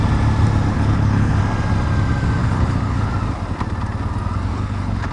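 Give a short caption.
Triumph Bonneville T100's parallel-twin engine running at low road speed.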